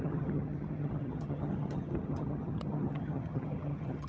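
Radial engine of a Stearman biplane idling as the aircraft taxis, a steady low rumble, mixed with wind rumbling on the microphone.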